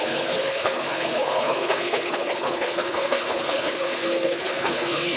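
Chevrolet Silverado pickup's LS V8 held at redline at one steady pitch while spinning donuts, over the hiss of the spinning rear tyres.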